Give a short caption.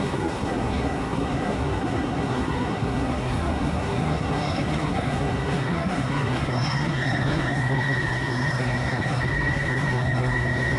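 Metra commuter train's bilevel gallery coaches passing close at speed, a dense rumble and clatter of wheels on the rails.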